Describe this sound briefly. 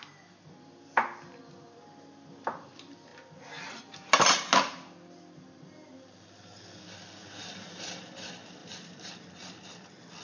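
Chef's knife cutting mushrooms and a block of Parmesan on a wooden chopping board. A run of soft, quick chopping taps is broken by about eight sharp knocks as the blade strikes the board.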